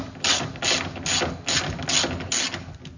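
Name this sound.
ratchet wrench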